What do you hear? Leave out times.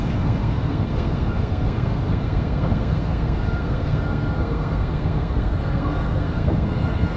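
Steady low mechanical rumble of port machinery and ship engines, with faint steady whine tones and a few light clicks over it.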